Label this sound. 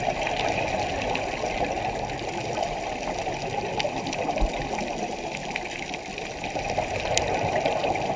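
underwater noise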